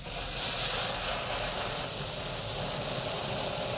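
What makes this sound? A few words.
fountain firework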